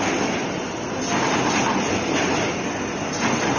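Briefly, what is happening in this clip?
Automatic corrugated-cardboard partition assembly machine running.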